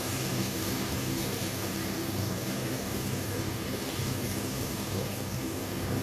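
Wine and water bubbling and sizzling around browned chicken pieces in a frying pan on high heat, a steady sound with a low hum underneath.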